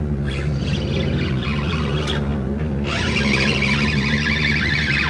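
Fishing reel being wound in on a sea rod, retrieving line after a bite: a steady winding noise that starts faintly, gets louder about two and a half seconds in, and stops briefly near the end before starting again.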